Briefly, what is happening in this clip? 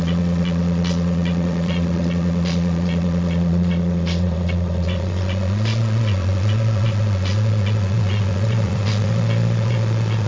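Car engine idling under a heavy alternator load from a battery load tester drawing about 500 amps.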